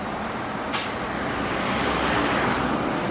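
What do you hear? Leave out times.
Road traffic: city buses and cars driving past, an engine hum and tyre noise that swell and ease as the vehicles go by.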